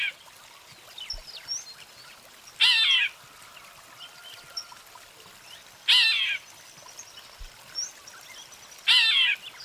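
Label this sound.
bird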